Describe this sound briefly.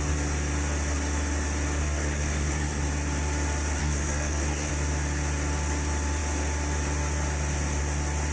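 Heavy construction machinery running at a constant speed: a loud, steady low drone with a few fixed tones above it, unchanging throughout.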